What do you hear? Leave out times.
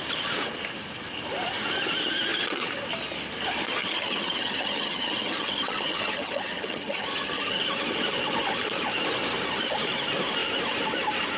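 Electric motor and gear whine of an Axial SCX10 Honcho RC crawler working over a pile of dirt and rubble, high-pitched and steady, with scattered knocks and clatters of the truck against stones.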